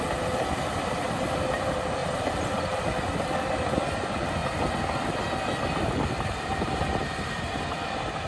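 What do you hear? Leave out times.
A tipped dump truck's load of soil sliding off the bed.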